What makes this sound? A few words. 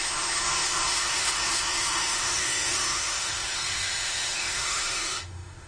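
beard trimmer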